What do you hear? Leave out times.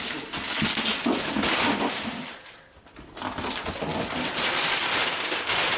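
Clear plastic shrink-wrap crinkling and crackling as it is torn and pulled off a cardboard box.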